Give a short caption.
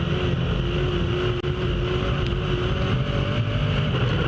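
Dirt-track race car's engine heard from inside the cockpit at racing speed.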